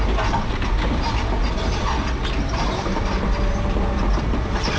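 Excavator-mounted hydraulic breaker hammering rock and rubble with rapid, steady blows over the low rumble of the excavator's diesel engine, heard from inside the operator's cab.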